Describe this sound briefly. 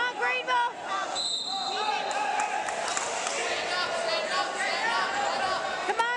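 Indistinct talk from spectators echoing in a gymnasium during a wrestling bout.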